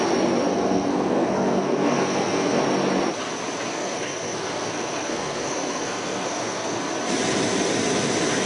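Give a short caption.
Cargo aircraft engines running with a steady drone.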